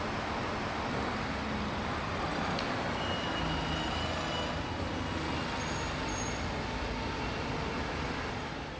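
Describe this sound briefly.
Diesel engine of an ADL Enviro 200 single-deck bus running and pulling away in street traffic.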